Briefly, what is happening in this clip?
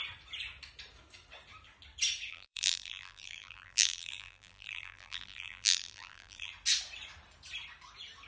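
Budgerigars chattering in a rapid, continuous run of short chirps and squawks, the warbling of a courting pair.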